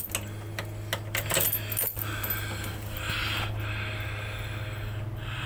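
Keys jangling, with a few light clicks and rattles over the first two seconds and soft rustling later, over a faint steady low hum.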